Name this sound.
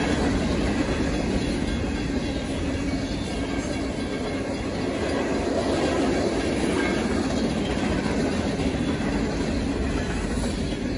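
freight train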